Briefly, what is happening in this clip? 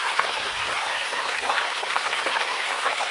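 Tap water running steadily from a bathroom faucet into the sink, splashing over hands being washed under the stream.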